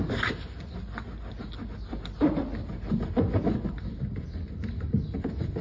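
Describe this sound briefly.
Scrubbing of a foam-covered alloy wheel and tyre.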